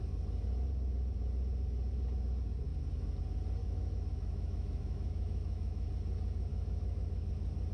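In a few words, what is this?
motorhome engine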